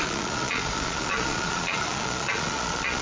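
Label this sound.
ticking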